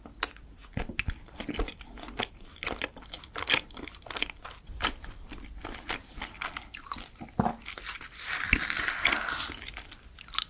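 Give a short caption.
Close-miked eating: biting into and chewing a soft black sesame cream doughnut, with many small wet mouth clicks and smacks.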